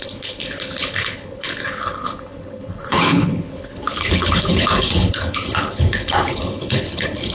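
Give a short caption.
Eggs cracked on the rim of a glass mixing bowl and a wire whisk beating and clinking against the glass as milk, eggs and flour are mixed into a batter.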